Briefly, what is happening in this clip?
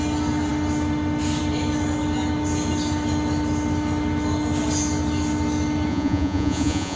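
Car ferry's engines and machinery running steadily, heard aboard: a constant low drone with an unchanging hum over a rumble.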